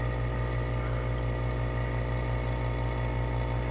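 Vacuum pump running steadily with an even low hum, evacuating the chamber.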